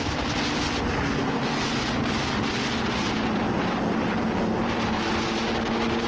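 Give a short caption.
Yamaha R6's inline-four engine running at riding speed under a heavy rush of wind noise.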